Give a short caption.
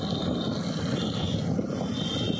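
Motorcycle engine and road rumble with wind on the microphone while riding in a group.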